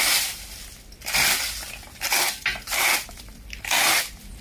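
A rake scraping and dragging through dry yard debris in repeated strokes, about one a second, each a short scratchy rasp.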